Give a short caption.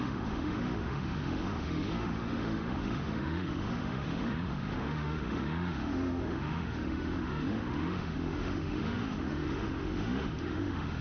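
Off-road motorcycle engine running hard on a trail ride, its pitch rising and falling continually as the throttle opens and closes.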